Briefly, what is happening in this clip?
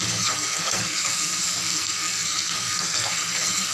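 Gram-flour-battered cauliflower pakoda deep-frying in hot oil in a kadai: a steady sizzle.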